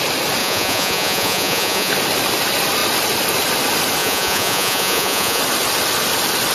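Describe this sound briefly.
Steady rush of water from a waterfall and its rocky stream.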